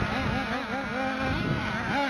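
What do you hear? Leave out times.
Small two-stroke nitro engines of 1:8 scale RC buggies revving up and down, the pitch rising and falling with the throttle as the buggies accelerate and turn.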